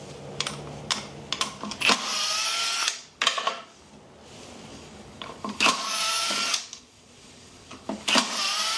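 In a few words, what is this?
power driver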